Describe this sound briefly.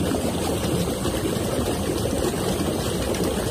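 Flowing river water running steadily, with a constant high hiss over it.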